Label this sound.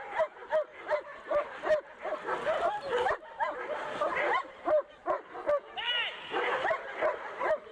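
dog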